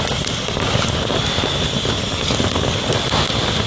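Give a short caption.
Firewood burning in a portable fire pit, crackling, with sharp pops scattered irregularly over a low steady hiss.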